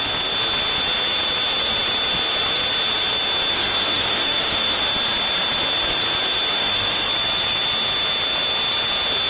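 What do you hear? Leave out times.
Onboard audio of an FPV model aircraft in flight: a loud, steady hiss with a constant high-pitched whine, and a fainter motor tone that slowly rises and falls.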